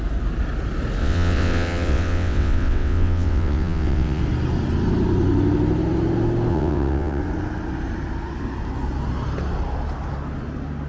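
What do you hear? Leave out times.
Road traffic: cars and a small van driving past on a town street, engines running and tyres hissing on the road.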